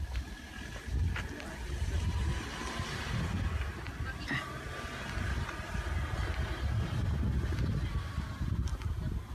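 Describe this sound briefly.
Outdoor ambience: wind buffeting the microphone in an uneven low rumble.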